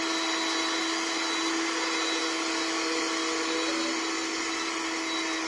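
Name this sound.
router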